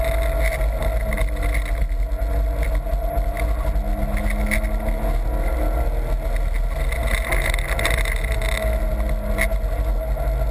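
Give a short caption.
A BMW's engine running hard, heard from inside the cabin on a race track. The revs climb and fall again and again through gear changes and corners, over a steady low rumble of road and wind noise.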